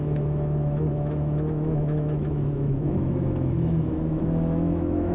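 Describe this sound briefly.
Turbocharged CA18DET 1.8-litre four-cylinder engine of a 1991 Nissan 200SX S13, heard from inside the car through its custom 3-inch exhaust, pulling hard under load. The engine note rises and falls as the car accelerates, lifts off and shifts, with several pitch drops along the way.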